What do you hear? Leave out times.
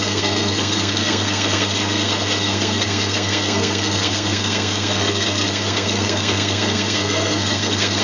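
Boxford metal lathe running steadily, a constant hum with a thin high whine, while a carbide insert tool takes a cut on a small aluminium bar.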